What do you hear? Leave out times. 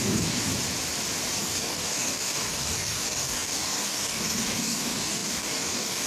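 Thunderstorm.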